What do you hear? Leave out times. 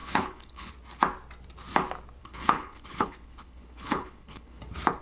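Kitchen knife slicing a white cucumber into thin rounds, about two or three millimetres thick, and knocking on the cutting board with each cut.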